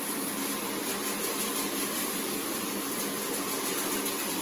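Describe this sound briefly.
Hydromassage bathtub's jet pump running, with the bathwater churning in a steady hum.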